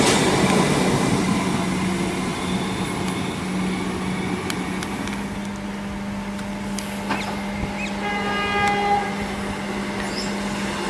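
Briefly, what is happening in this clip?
Comeng suburban electric train pulling out of the station.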